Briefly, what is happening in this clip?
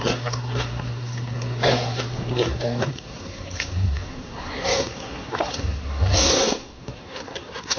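Close-miked mukbang eating sounds: noodles in spicy soup being slurped and chewed, with wet mouth clicks and several louder slurps.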